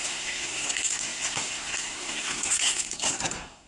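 Plastic chocolate-bar wrapper crinkling as it is handled and set into a plastic lunchbox: an irregular run of crackles with a few sharper clicks, dying away near the end.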